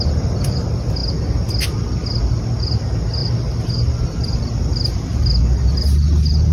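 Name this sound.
cricket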